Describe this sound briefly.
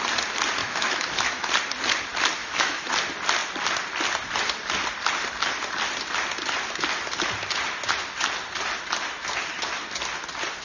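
An audience applauding.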